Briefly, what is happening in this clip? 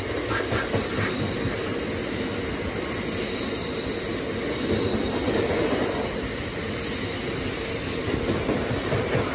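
Freight train wagons rolling past close by: a steady rumble of wheels on the rails with a run of rapid clatter over the joints and thin high wheel squeals now and then.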